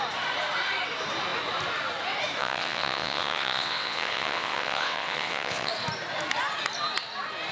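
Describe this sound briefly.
Busy volleyball tournament hall: constant echoing chatter of many voices, with volleyballs being struck and bouncing on the wooden courts and scattered high squeaks from sneakers on the floor.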